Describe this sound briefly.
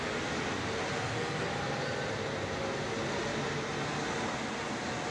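A tram and road traffic passing on a street: a steady rumble with faint tones that drift up and down in pitch.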